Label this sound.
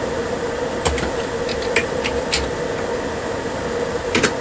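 keyboard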